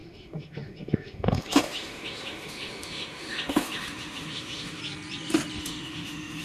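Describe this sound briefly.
Metal spoon clinking and scraping against steel cookware in short, irregular taps while a dessert mixture is stirred and spooned out.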